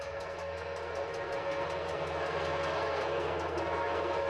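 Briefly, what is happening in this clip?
An Amtrak F59PHI diesel locomotive sounds its Nathan K5LA five-chime horn in the grade-crossing pattern of long, long, short, long as it approaches at speed, over the steady ringing of a crossing bell. The locomotive's rumble grows louder through the last long blast as it nears.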